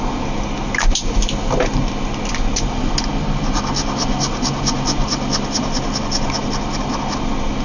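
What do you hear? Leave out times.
Metallic POSCA paint marker scribbling back and forth on sketchbook paper: quick, even scratching strokes in several runs, with a few separate sharp taps in between.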